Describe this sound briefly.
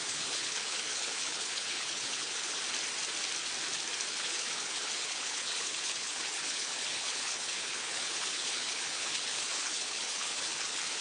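Heavy rain pouring steadily, an even dense hiss on the ground and foliage.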